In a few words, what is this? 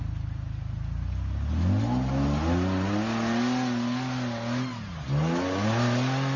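buggy engine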